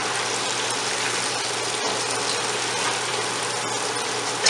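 Flour-coated chicken pieces deep-frying in hot oil in a wok, a steady sizzling.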